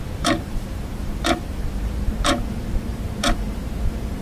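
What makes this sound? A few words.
clock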